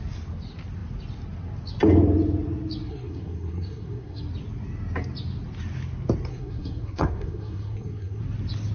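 Jet ejector fitting and pipe parts being handled: one sharp knock with a short ringing about one and a half seconds in, then a few lighter taps, over a steady low hum. Birds chirp briefly.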